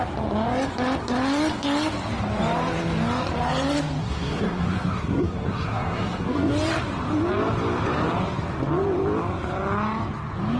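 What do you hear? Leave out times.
Drift cars' engines revving hard again and again, the pitch climbing and dropping many times as the cars slide through the corners, with tyres squealing.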